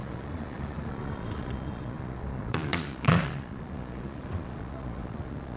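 Steady low background hiss, broken about halfway through by three sharp clicks or taps in quick succession, the last one loudest.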